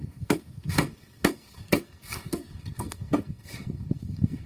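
Repeated sharp strikes of a hand tool at construction work, about two a second and slightly irregular.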